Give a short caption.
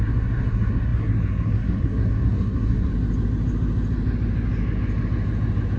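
1998 Ford F-150 pickup's engine idling steadily, an even low exhaust burble.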